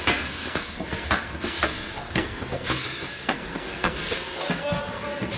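A firefighter's heavy boots striking stone stairs at a hurried pace, about two steps a second.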